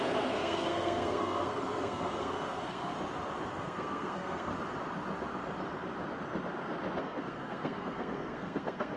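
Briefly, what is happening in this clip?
ScotRail Class 385 electric multiple unit running past on the platform line. Its traction motors whine in several tones, some gliding in pitch, over the rumble and clatter of wheels on the rails.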